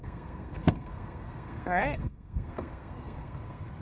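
Car door of a 2007 Ford Edge being opened: a sharp latch click about a second in and a lighter click near three seconds, over a steady low outdoor rumble.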